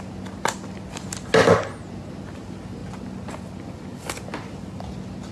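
Trading cards and pack wrappers being handled out of sight: a few light clicks and taps, with a short rustling clatter about one and a half seconds in, over a faint steady hum.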